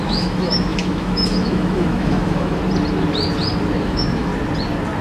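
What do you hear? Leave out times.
Small birds chirping.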